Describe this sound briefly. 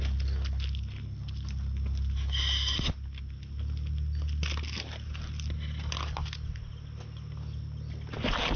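Wind rumbling on an action camera's microphone.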